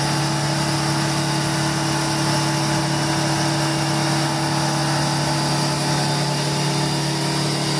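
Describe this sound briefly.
Diesel engine of a heavy 8x8 tractor truck running under load as it pulls a lowboy trailer through mud.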